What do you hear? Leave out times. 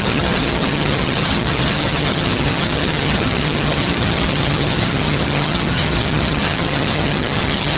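Steady rush of air over the microphone of a small camera riding on a flying model airplane.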